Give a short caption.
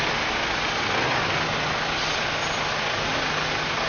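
A convoy of heavy trucks driving slowly past one after another, their diesel engines running steadily.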